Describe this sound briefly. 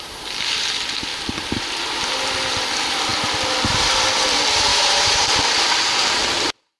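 Outdoor ambience.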